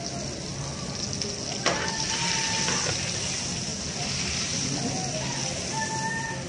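Butter sizzling as it melts in a hot pan and is pushed around with metal tongs. There is a single sharp click about one and a half seconds in, and the sizzle grows a little louder after it.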